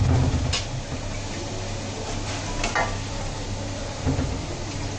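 Cookware handling: a loud thump right at the start, then a few lighter knocks and clacks, as raw chicken pieces go into a steel pot of fried masala with a wooden spatula resting in it.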